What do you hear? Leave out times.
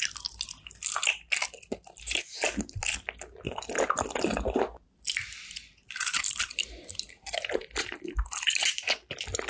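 Close-miked ASMR eating: biting and chewing food. It is a dense, irregular run of sharp crunches and clicks, with a couple of longer chewing stretches.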